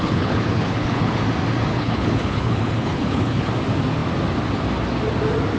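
Steady low rumble and hum of a railway platform beside a standing double-deck electric train, with no distinct events.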